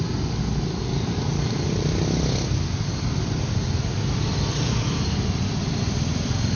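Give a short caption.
Dense motor scooter and motorbike traffic running and passing close by, a steady low rumble of small engines.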